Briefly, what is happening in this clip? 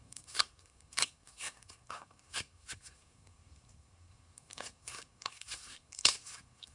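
Pink slime squeezed out of plastic tubs and stretched by hand, giving clusters of sharp crackles and pops with quiet gaps between.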